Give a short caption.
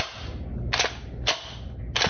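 Atlas Chaos pistol's slide being racked by hand again and again: about ten sharp metallic clacks, roughly in pairs, as the slide is pulled back to eject a dummy round and let go to strip the next one from the magazine up the feed ramp into the chamber. It is a hand-cycling test of the magazine's feed angle.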